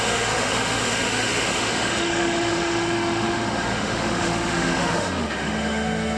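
Takeuchi TB290 compact excavator's diesel engine running steadily close by; a little after four and a half seconds in its speed drops and it settles to a lower, steady idle.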